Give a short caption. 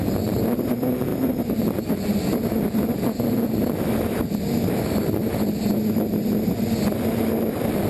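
DJI F550 hexacopter's motors and propellers running in flight, recorded from the onboard camera: a steady humming drone mixed with rushing air noise.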